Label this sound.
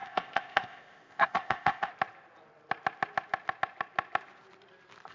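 knife chopping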